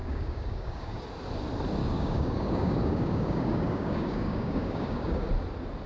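Surf washing in over shoreline rocks, swelling about one and a half seconds in and easing off near the end, with wind rumbling on the microphone.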